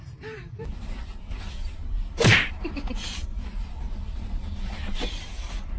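Steady low rumble of a car's cabin on the move, starting about a second in, with one short loud burst about two and a half seconds in.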